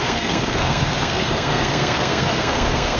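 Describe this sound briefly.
Heavy rain falling on a moving car's roof and windshield, heard from inside the cabin as a steady, dense hiss.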